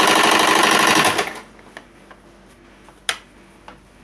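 Domestic electric sewing machine stitching polar fleece at a fast, even rate, stopping about a second in. A few faint clicks follow, one sharper than the rest about three seconds in.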